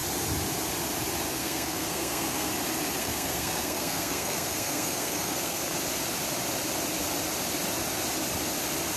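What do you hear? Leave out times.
Artificial waterfall: water pouring down tall stone walls into a shallow pool, a steady rushing splash.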